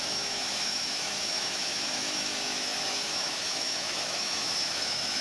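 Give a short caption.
The twin Pratt & Whitney Canada PT6A turboprop engines of a de Havilland Canada DHC-6 Twin Otter floatplane are running at idle after start-up, with a steady high turbine whine over the rush of the propellers.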